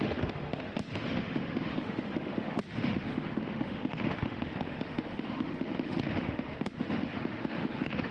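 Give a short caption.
Fireworks going off.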